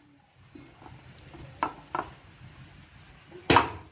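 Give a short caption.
Cleaver chopping into the husk of a green coconut: separate sharp blows.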